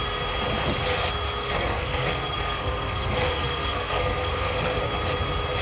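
Cordless drill running steadily, spinning a flexible rotary brush rod inside a clogged dryer vent duct, with a constant whine over a rushing noise as lint is driven out.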